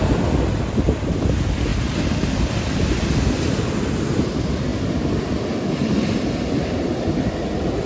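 Sea surf breaking and washing up the beach as a steady rush, with wind buffeting the microphone.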